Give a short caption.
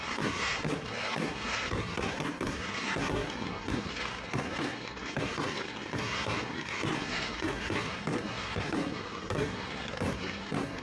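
Aerial fireworks bursting in a steady barrage.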